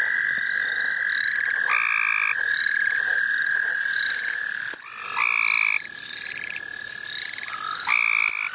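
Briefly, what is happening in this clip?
A chorus of frogs calling.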